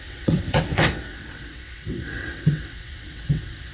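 Plastic Memento ink pad case being handled: a few short light clicks and knocks, the loudest about a second in, then a couple of fainter taps.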